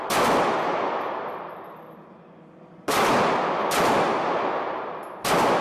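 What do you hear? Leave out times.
Glock 17 9mm pistol firing eight shots in four pairs, each shot ringing out with a long echo off the walls of the indoor range.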